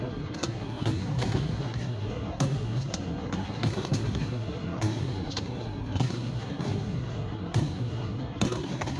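Fireworks display: aerial shells bursting in quick succession, sharp booms about one or two a second over a continuous low rumble and crackle.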